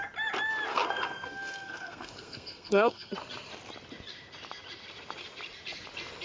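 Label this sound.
rooster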